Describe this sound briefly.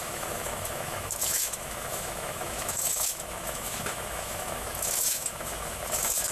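Soaked basmati rice being poured in batches into a large aluminium pot of boiling broth.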